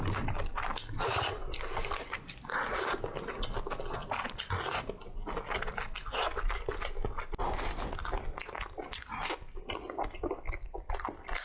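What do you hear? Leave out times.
Close-miked eating sounds: wet chewing and slurping of fried glass noodles and fried pork, with many quick sharp smacking clicks.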